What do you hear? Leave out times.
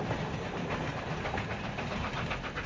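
A 1910 Canadian Locomotive Company 2-6-0 Mogul steam locomotive comes on with its exhaust beating in a quick, even rhythm.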